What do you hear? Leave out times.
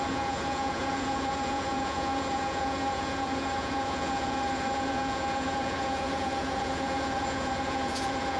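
Union Pacific SD70AH diesel-electric locomotive running steadily at about 30 mph, heard from a car driving alongside it: a loud drone with several steady tones.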